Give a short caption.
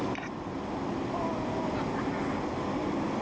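Jet airliner engines and cabin noise heard from a seat by the wing during the takeoff and climb-out. The sound is cut together from several segments and changes abruptly each time.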